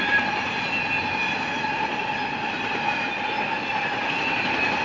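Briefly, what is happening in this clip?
Double-stack intermodal container cars of a freight train rolling past.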